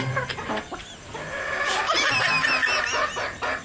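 Chickens clucking, with a quick run of short, high calls about two seconds in.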